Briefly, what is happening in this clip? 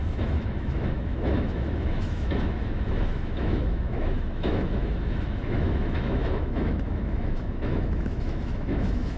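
Keisei Skyliner electric train running at speed, heard from inside the passenger car: a steady rumble of wheels on rail with frequent sharp clicks from the track.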